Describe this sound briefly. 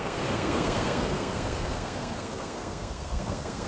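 Sea waves breaking and washing against rocks.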